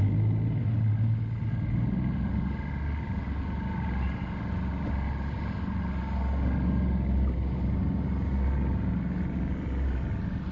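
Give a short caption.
Tohatsu outboard motor running steadily with the boat under way.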